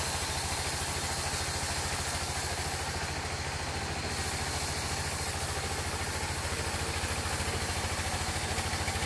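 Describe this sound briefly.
Log band sawmill running steadily with a low, even machine hum.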